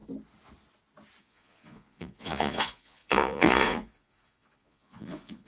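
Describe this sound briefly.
Workbench handling noise.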